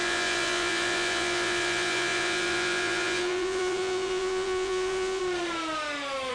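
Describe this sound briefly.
Router with a half-inch plunge bit running at full speed while cutting a pocket in a wooden stock; its high, steady whine shifts slightly in tone a few times.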